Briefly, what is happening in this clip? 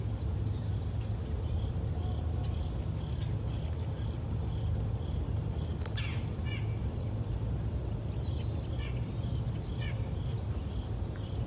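Insects chirping in a steady, high-pitched outdoor chorus, with scattered short chirps over it and a low hum underneath.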